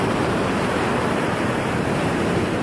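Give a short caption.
Ocean surf washing up onto a sandy beach in a steady wash of noise, with wind buffeting the microphone.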